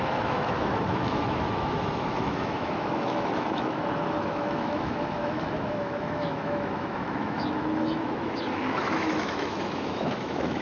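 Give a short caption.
Kaabo Wolf King GT dual-motor electric scooter riding at speed: steady wind and road noise with the hub motors' whine rising and falling as the speed changes.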